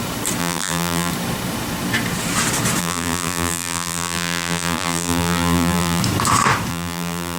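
Paper and sticker handling: fingertips rubbing and pressing a sticker down onto a planner page, with light rustling through the middle and sharp taps about half a second in and, loudest, near the end.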